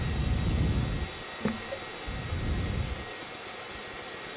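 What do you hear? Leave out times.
Steady whir of the space station's cabin ventilation.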